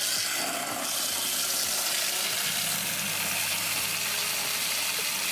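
Water spraying from a garden-hose nozzle into the plastic tub of a portable washing machine and onto the clothes inside, a steady rushing hiss as the tub is filled for a wash.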